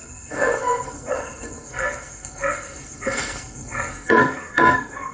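Two sharp knocks about half a second apart near the end, from a wooden block striking a 4DR5 cylinder head clamped in a lathe chuck. The head is being tapped over a little to true it before refacing.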